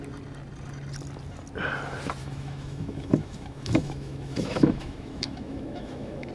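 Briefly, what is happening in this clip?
Electric trolling motor humming steadily.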